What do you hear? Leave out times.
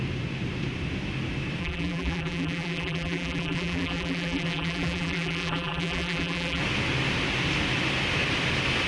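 Steady rushing noise on a Boeing 777 flight deck during approach: airflow over the nose and air-conditioning hiss under a low hum.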